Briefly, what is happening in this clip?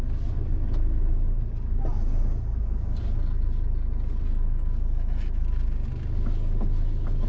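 Mahindra Scorpio SUV's engine running as it rolls slowly, heard from inside the cabin: a steady low rumble with scattered light clicks.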